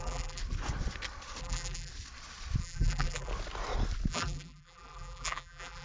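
Rustling and brushing through field cover with a low rumble on the microphone, and one sharp crack about two-thirds of the way through, followed by a few smaller clicks near the end.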